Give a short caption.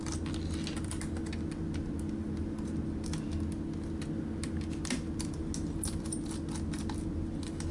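Small precision screwdriver working screws out of a laptop's plastic bottom case: faint, scattered light clicks and ticks, thicker in two stretches, over a low steady hum.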